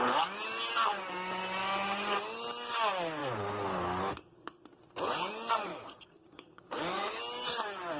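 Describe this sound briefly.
Electric blender motor pureeing cooked chicken with spice paste.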